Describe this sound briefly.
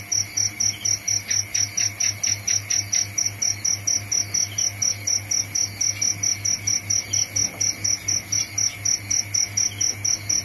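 High-pitched, cricket-like insect chirping, repeating in a rapid, even rhythm without a break.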